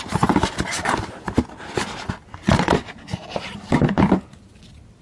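Small cardboard gift box being opened by hand: card scraping and rustling as the flap and insert are pulled out, with two louder bursts of sharp knocks about two and a half and four seconds in.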